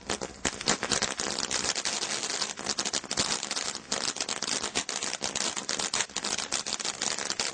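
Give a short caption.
A ground firework fountain ('Vesuvius') spraying sparks with a dense, rapid crackle and hiss.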